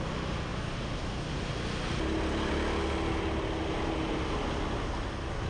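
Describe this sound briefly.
A motorbike running through street traffic, with wind rumbling on the microphone.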